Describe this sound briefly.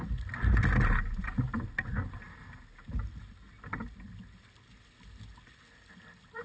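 Wind buffeting the microphone and water rushing along the hull of a small sailing yacht under way, coming in uneven gusts.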